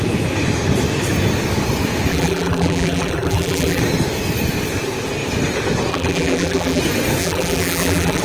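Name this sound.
freight train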